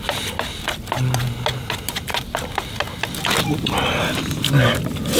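Close-miked eating: a quick string of sharp mouth clicks and smacks, about four a second, from someone chewing Chapaguri noodles, with a brief low hum about a second in.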